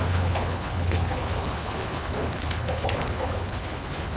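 A knife cutting around a pig's eye socket: scattered small wet squelches and clicks of the blade in flesh and gristle, over a low steady hum.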